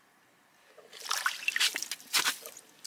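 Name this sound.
water splashing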